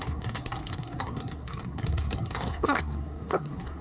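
Typing on a computer keyboard: a run of quick, faint keystrokes, with two louder clicks late on.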